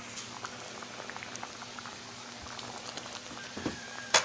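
Pot of mung bean soup boiling on a gas stove, bubbling with many small pops. A single sharp click comes near the end.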